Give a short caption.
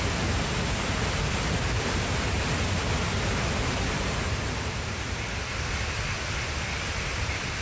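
Fast-flowing valley stream rushing, a steady dense noise.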